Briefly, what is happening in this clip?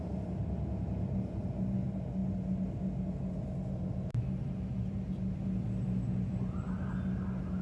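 Steady engine and road drone of a moving bus heard from inside the cabin, with a constant low hum.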